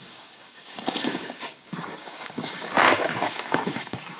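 Flaps of a large cardboard shipping box being pulled open and folded back, the cardboard rubbing and scraping, with one sharp, loud knock about three seconds in.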